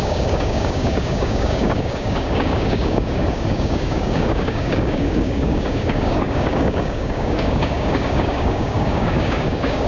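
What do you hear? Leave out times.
Steam-hauled passenger train running along the line, heard from an open carriage window: a steady rumble of the coaches on the track with scattered wheel clicks.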